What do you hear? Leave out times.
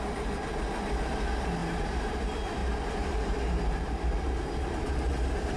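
Norfolk Southern freight train passing close by: the steady noise of its cars' wheels running on the rails, even in level throughout.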